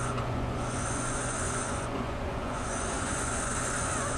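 Air drawn through a Golden Greek Penelope rebuildable atomizer during a vape hit with the mod on its higher yellow setting: a soft, high hiss in three stretches, broken by short pauses.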